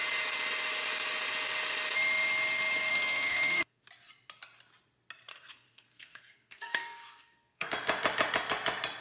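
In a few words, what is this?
stand mixer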